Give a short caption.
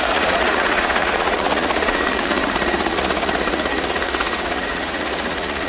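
Helicopter running close by with its rotor turning.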